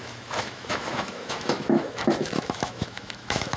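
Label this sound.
budgie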